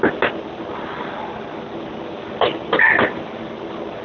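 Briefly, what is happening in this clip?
A hand slapping and patting a greyhound's back and rump in quick runs of sharp pats.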